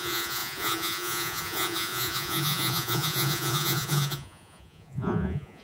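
Small handheld electric mixing wand running steadily in a mason jar, whirring through yogurt starter, half-and-half and inulin powder to smooth out lumps; it switches off about a second before the end.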